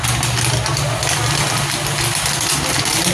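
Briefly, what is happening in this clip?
Pork steaks simmering in sauce in a frying pan: a steady crackle of small bubbling and spitting clicks, with a low hum underneath.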